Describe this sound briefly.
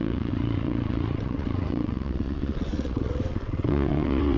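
Dirt bike engine running as the bike is ridden along a trail, its note steady with a few brief dips in revs.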